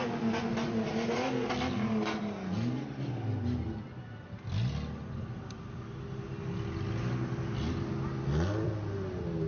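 Car engines revving as modified older Japanese cars drive past one after another, engine pitch repeatedly rising and falling. A steadier engine drone holds through the last few seconds.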